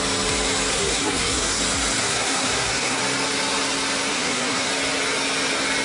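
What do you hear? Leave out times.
Roborock S6 robot vacuum cleaner running at its Max suction setting: a steady whirring hum with a constant tone over the rush of air.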